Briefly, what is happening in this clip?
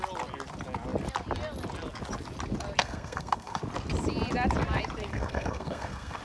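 Several horses walking on pavement, their hooves clip-clopping in an uneven, overlapping patter.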